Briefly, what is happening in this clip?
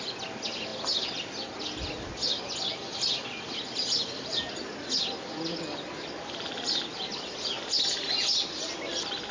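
Birds chirping.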